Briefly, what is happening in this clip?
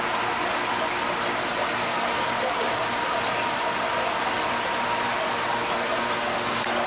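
Aquarium water circulation: a steady trickling, splashing hiss of filter-driven water and bubbles at the tank's surface, over a faint steady hum.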